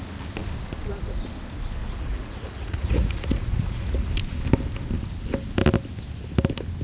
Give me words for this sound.
collab-20220426 RondaGuineueta Forest Birds Wind Humans
Urban Ambience Recording in collab with La Guineueta High School, Barcelona, April-May 2022. Using a Zoom H-1 Recorder.
Birds, Humans, Forest, Wind